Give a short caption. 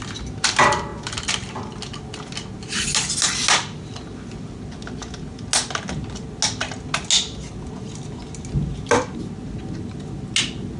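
Gex multi-function tripod being handled and adjusted.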